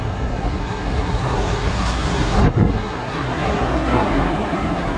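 Steady low rumble and hiss of vehicle road noise, with a short loud thump about two and a half seconds in, after which the sound changes abruptly.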